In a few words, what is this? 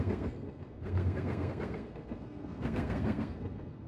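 freight train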